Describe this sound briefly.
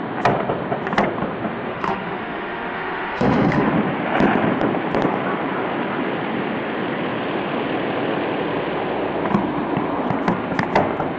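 Aerial fireworks shells bursting overhead.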